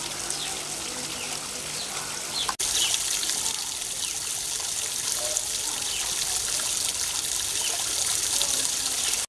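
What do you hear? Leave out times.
A steady hiss of falling water.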